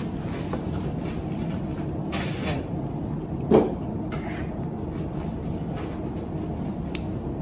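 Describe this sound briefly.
Steady low background room noise.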